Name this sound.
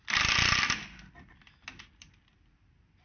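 impact wrench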